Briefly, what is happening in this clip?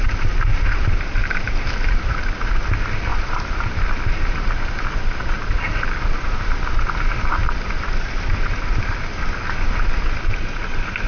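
Mountain bike rolling down a rough dirt singletrack: a steady low rumble with frequent jolts and rattles from the bike, and wind buffeting the microphone.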